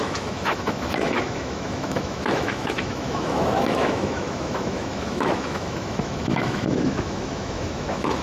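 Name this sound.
tennis ball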